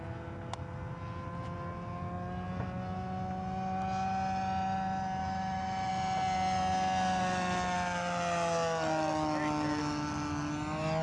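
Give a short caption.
Two-stroke 26 cc gas engine of a large RC model airplane running in flight, its propeller note rising and falling in pitch as the plane makes passes overhead.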